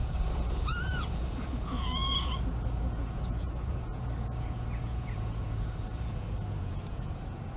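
Northern lapwing calling twice about a second apart, each call rising then falling in pitch, over a low steady rumble.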